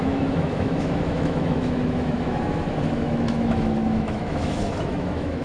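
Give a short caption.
Scania L94UB bus's nine-litre five-cylinder diesel engine running while the bus is under way, a steady drone that shifts a little in pitch.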